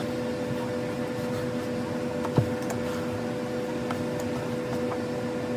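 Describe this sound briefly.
A steady low hum runs throughout. Over it come a few scattered light clicks and taps as photocards are handled and laid down one at a time on a desk.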